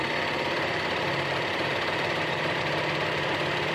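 Serger (overlocker) running at a steady speed with a fast, even stitching rhythm, sewing a stretched neckband onto medium-weight knit fabric. It starts abruptly.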